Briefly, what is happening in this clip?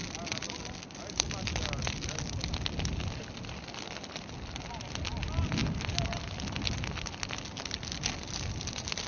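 An open fire crackling steadily, with stretches of low rumble and faint voices in the background.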